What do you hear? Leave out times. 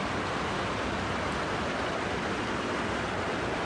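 Steady rush of fast-flowing water, an even hiss that holds at one level throughout.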